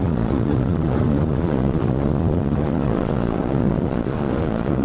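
Honda motorcycle engine running flat out at high road speed, buried under heavy wind rush and buffeting on the handlebar-mounted camera's microphone.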